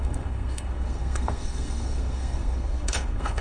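A hobby knife blade pokes and scrapes through a plastic model kit part. A few sharp clicks, the loudest about three seconds in, come with a faint scraping between them.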